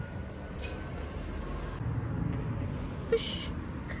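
Steady low rumble of a road vehicle in motion, with a brief hiss just under a second in and a louder short hiss after about three seconds.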